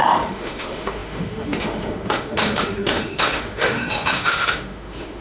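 Kitchen utensils and bowls clattering on a stone worktop: a run of sharp clinks, knocks and short scrapes in irregular clusters, busiest from about the middle to near the end.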